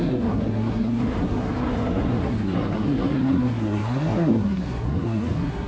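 Sea-Doo GTR 230 jet ski's supercharged three-cylinder Rotax engine under way, its note rising and falling several times as the throttle is worked through the waves, over a rush of water spray and wind.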